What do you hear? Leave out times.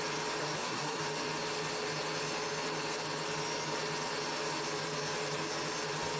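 Electric stand mixer running steadily at one constant speed, with a whisk whipping egg whites (albumin) for marshmallow.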